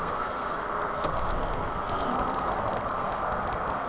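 Computer keyboard keys tapped in a quick, irregular series of clicks, over a steady background hiss.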